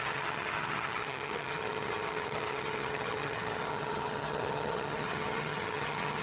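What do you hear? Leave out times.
Massey Ferguson diesel tractor engines working hard under load, one tractor helping tow another with a full trolley.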